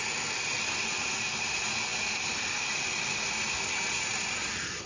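Small engine of a gold sample mill running steadily, with wash water rushing through the mill's screen. The sound drops off near the end.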